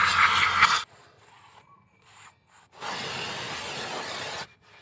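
Aerosol brake cleaner sprayed onto a rear drum brake's shoes and backing plate: a loud, steady hiss that cuts off about half a second in. After a pause, a second, quieter steady hiss of about a second and a half starts and stops abruptly.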